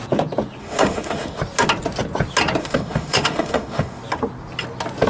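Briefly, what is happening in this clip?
Hand ratchet clicking in short, irregular runs as a bolt on the gear-shift linkage is turned.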